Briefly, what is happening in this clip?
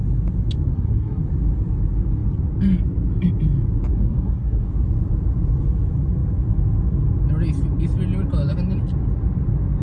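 Road and engine noise heard inside a moving car's cabin: a steady low rumble, with a few scattered clicks and knocks.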